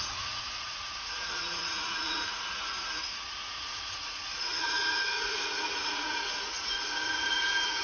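Angle grinder cutting through a spring-steel leaf spring: a steady high whine over a hiss, its pitch shifting a few times as the disc bites into the steel.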